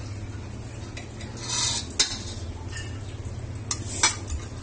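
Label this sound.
kitchen utensils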